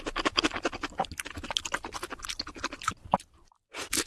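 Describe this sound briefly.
Close-miked crunching and chewing of crispy fried food, a breaded fried chicken burger and french fries, as a dense run of irregular crackles.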